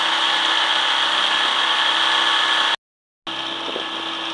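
Small boat's outboard motor running steadily under way, a continuous engine drone with a few steady tones in it. About three seconds in the sound cuts out dead for half a second, then returns as a quieter steady engine hum.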